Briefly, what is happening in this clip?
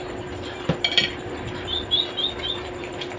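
Scattered light clinks and taps of a spoon and fork on ceramic plates during a meal.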